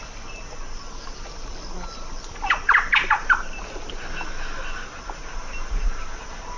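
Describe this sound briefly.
Birds calling and chirping.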